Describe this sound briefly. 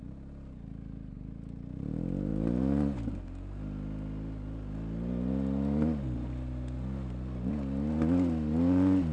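BMW R1250GS Adventure's boxer twin with an Akrapovič exhaust, ridden off-road.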